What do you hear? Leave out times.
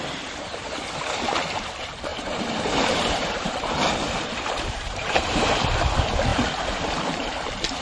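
Young Asian elephant wallowing and rolling in a muddy pond, the water sloshing and splashing around her body in uneven swells, with a few bigger splashes along the way.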